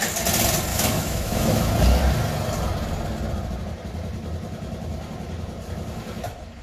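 Vehicle engine running loudly, swelling to its loudest about one and a half seconds in and then slowly settling down.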